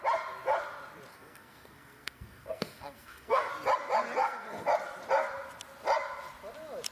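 German shepherd barking in short, quick bursts: a few at the start, then a run of about eight in a row from about three and a half seconds in. The dog is worked up during protection training.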